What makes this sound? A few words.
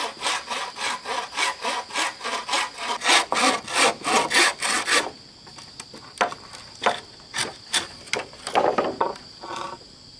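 hand saw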